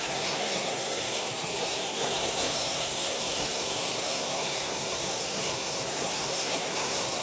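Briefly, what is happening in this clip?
Plastic media blast nozzle running continuously: a steady hiss of compressed air and plastic grit striking a car's sheet-metal body panel, stripping the paint.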